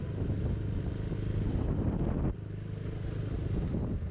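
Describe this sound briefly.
Motorcycle engine running steadily as the bike rides slowly over a wet, rough gravel road.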